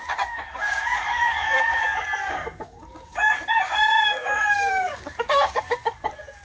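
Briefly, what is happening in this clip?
Several penned gamefowl roosters crowing in turn, about five long crows, with some clucking between them.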